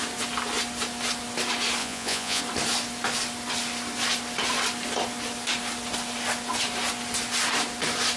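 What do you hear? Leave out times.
Irregular light clicks, taps and rustling as things are handled at a workbench, over a faint steady hum.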